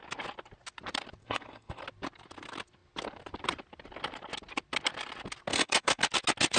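A plastic door module cover being handled and pressed into place on a Nissan Rogue's inner door panel: scattered knocks, scrapes and clicks. Near the end comes a quick run of about ten sharp clicks, roughly nine a second.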